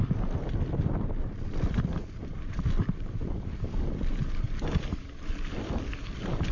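Mountain bike ridden over a rough trail: a steady rumble of wind buffeting the microphone, with frequent knocks and clatters from the tyres and frame over bumps.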